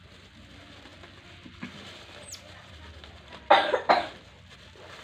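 Two loud coughs about half a second apart, a little over halfway through.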